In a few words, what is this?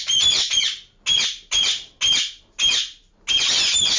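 parrot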